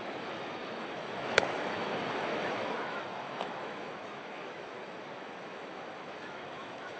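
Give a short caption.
Steady ballpark crowd murmur.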